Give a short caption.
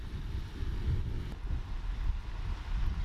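Wind buffeting the microphone.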